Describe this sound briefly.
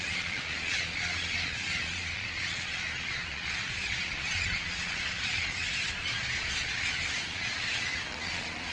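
A flock of feral parrots squawking as they fly overhead.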